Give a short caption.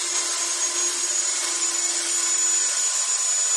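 Table saw running steadily with a high whine while a three-quarter-inch board is pushed over its eighth-inch blade, cutting a rabbet in repeated shallow passes in place of a dado blade.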